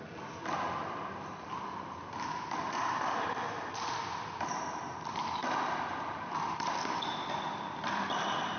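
Rubber handball repeatedly slapped by hand against the wall and bouncing off the court floor during a one-wall handball rally: a string of sharp smacks at uneven intervals. Short high sneaker squeaks come from the players moving on the court.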